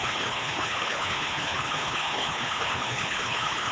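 Floodwater flowing after heavy rain: a steady, unbroken rush of running water.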